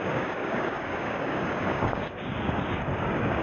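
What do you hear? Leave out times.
Sea surf washing against the rocks below, with wind rushing on the microphone.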